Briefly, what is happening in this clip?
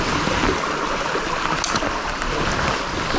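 Shallow stream water running over stones close to the microphone, a steady rushing, with a few short splashes and knocks.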